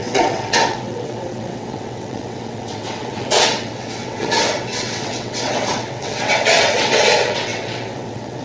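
Scattered knocks and clatter of pots and cooking utensils, a few single knocks then a busier run of clatter, over the steady hum of a commercial kitchen extractor hood.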